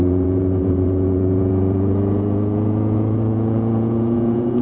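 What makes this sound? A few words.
motorcycle engine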